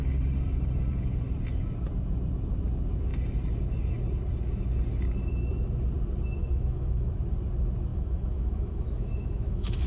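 Low, steady rumble of a car, heard from inside its cabin while it sits in slow traffic.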